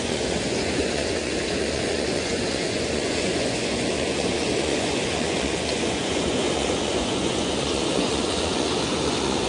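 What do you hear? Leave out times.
Steady rushing of a shallow river running over a riffle.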